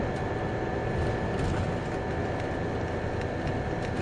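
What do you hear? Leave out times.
Inside a moving Scania OmniCity single-deck bus: steady engine and road rumble with constant rattling and clicking from the interior fittings, and a thin steady whine.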